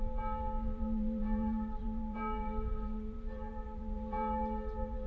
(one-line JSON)
{"title": "lech, arlberg, church bells", "date": "2011-06-06 10:30:00", "description": "In the early afternoon, the church bells of the old village church recorded in the church surrounding graveyard in winter.\nUnfortunately some wind disturbances.\ninternational soundscapes - topographic field recordings and social ambiences", "latitude": "47.21", "longitude": "10.14", "altitude": "1446", "timezone": "Europe/Vienna"}